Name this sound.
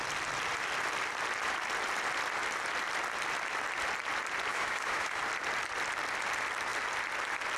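audience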